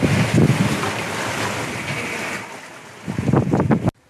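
Wind buffeting the microphone over the rush of water past the hull of a sailboat under way, fading steadily down toward the end.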